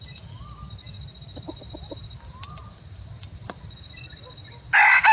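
A red junglefowl rooster starts crowing about four and a half seconds in: a couple of short broken opening notes running into a longer held call.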